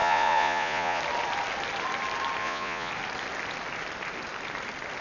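Concert audience applauding and cheering, with whoops in the first few seconds, the applause slowly fading.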